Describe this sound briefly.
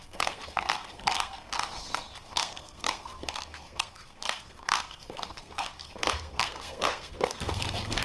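Raw white rice being crunched between the teeth, a dense run of small cracking clicks, mixed with the rustle of a plastic bag and the patter of dry grains as a hand scoops rice out of it.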